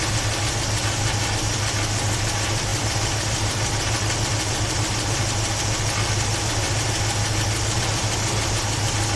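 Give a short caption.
Carbureted Chevy 350 small-block V8 idling steadily.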